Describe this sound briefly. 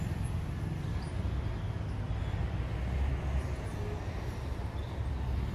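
Street traffic noise.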